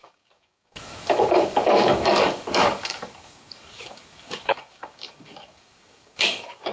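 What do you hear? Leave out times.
Scattered clicks, knocks and clatter of plastic trim being worked loose as the black plastic windscreen cowl panel of a 1992 Honda Civic is pried free and lifted out.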